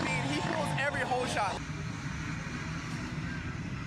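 A man's excited yell, then, after a cut about two seconds in, several off-road dirt bike engines running steadily together at a race start line.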